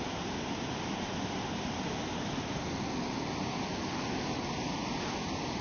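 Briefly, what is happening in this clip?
River rapids rushing steadily.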